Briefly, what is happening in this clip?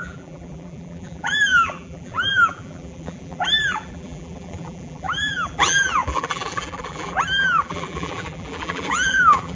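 Young kitten mewing over and over.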